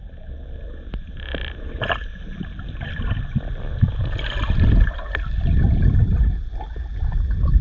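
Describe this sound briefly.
Muffled underwater sound from a spearfisher's camera: low rumbling water movement that swells and fades, with scattered sharp clicks and knocks and a faint steady high whine.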